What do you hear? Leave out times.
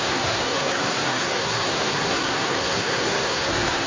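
Loud, steady rush of flowing stream water, with no breaks or separate knocks standing out.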